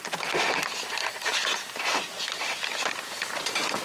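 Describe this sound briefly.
Irregular light clicks and taps of handling noise as the camera is set down and settled on the pickup's dashboard.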